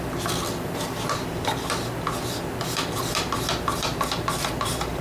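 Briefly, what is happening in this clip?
Wooden stir stick scraping epoxy resin out of a plastic mixing cup.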